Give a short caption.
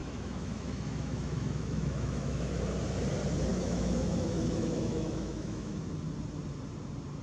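A motor vehicle passing.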